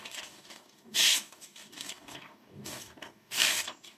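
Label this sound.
honing rod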